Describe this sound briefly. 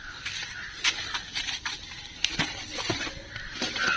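Rustling of a woven plastic sack and plastic bags, with light knocks as parcels and a foam block are set down on a plastic tarp.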